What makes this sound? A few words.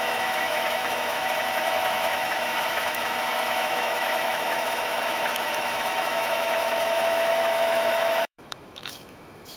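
lathe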